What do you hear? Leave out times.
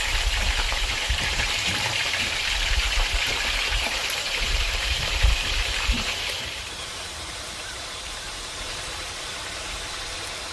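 Raw chicken pieces frying in hot oil in a karahi.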